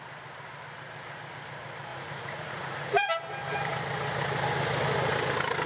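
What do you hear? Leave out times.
A pair of English Electric Type 1 (Class 20) diesel locomotives working flat out, their eight-cylinder engines thrashing as they approach.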